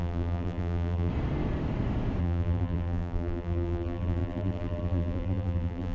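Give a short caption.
Ikarus 435 articulated diesel bus on the move, heard from inside the passenger cabin: a steady low engine drone with road noise, and a drivetrain whine that slowly rises and falls in pitch as the bus gathers and loses speed.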